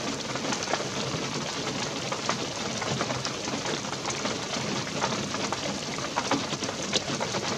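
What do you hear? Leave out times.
Light rain falling steadily in a pine forest: an even hiss with scattered ticks of single drops.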